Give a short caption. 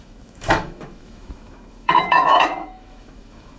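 Ceramic mug and spoon being handled on a kitchen counter: a few separate knocks and clinks.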